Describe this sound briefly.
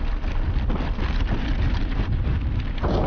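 Wind buffeting the microphone over the crackle and rattle of bicycle tyres rolling fast over loose gravel and rocks.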